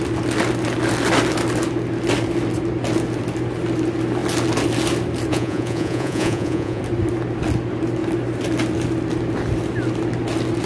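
Irregular rustling and crinkling of stitching project bags and fabric being handled, over a steady low hum.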